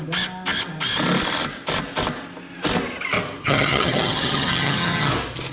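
Makita cordless driver running in several bursts, driving fasteners through a new floor joist into an old timber beam, with sharp knocks between the bursts. The longest burst comes about four seconds in.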